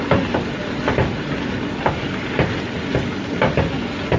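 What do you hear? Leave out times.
Red plastic slotted spatula scraping and tapping against a nonstick skillet as browned ground meat is stirred, with the meat sizzling lightly underneath.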